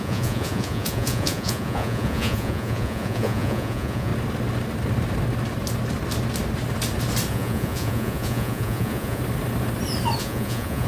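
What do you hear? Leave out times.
Steady rush of air at a register of a Miller packaged air conditioner, with a low hum from its blower.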